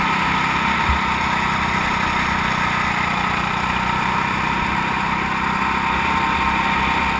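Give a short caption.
Go-kart engine running steadily through a lap, its pitch dipping slightly a few times in the corners and rising again.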